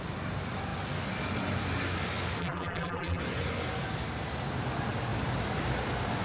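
Steady street ambience with traffic running: a constant low rumble under an even hiss, with no single event standing out.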